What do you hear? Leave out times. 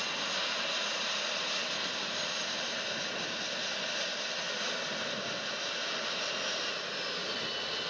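Challenger MT775E rubber-tracked tractor working hard under load as it pulls a ten-furrow reversible plough through stubble: a heavy diesel engine running steadily with a dense mechanical din, growing louder as the tractor comes close.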